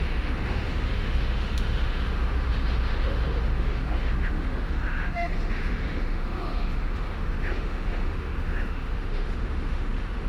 空軍五村, Hsinchu City - PARKING LOT
A group of older people are here to chat and exercise, Birds sound, traffic sound, PARKING LOT, The parking lot was formerly the residence of the soldier, Binaural recordings, Sony PCM D100+ Soundman OKM II